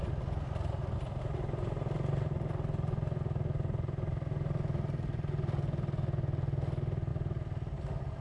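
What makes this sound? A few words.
engine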